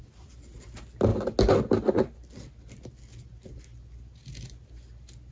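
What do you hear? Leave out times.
Hands handling a fabric ribbon bow.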